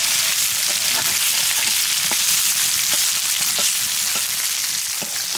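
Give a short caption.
Marinated chitol (clown knifefish) belly pieces frying in hot oil.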